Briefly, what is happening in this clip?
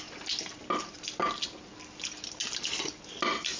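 People eating beef bone marrow: wet mouth sounds of sucking and chewing the marrow, with a few sharp clicks of bones and utensils on the dishes.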